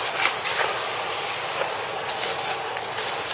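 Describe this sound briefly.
Forest ambience: a steady high insect hum and hiss.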